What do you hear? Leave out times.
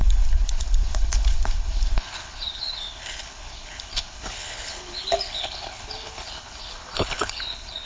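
Rainforest birds calling at dawn: many short, high, repeated chirps with a few lower gliding calls.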